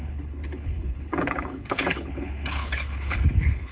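Wooden beads and parts of a child's wooden activity cube clicking and clacking as a baby plays with the bead maze, with a duller knock near the end.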